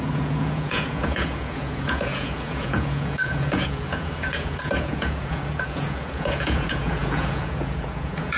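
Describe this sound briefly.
A ladle stirring vegetables and spices in an open pressure cooker, scraping and knocking against the pot in irregular taps, over a steady low hum.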